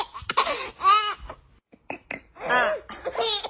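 A baby laughing in several short, high-pitched bursts of giggles with brief pauses between them.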